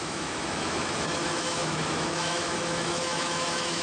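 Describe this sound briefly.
Ultra-high-pressure water jet stripping paint from steel: a loud, steady hiss of the jet over the constant drone of the high-pressure pump unit's engine.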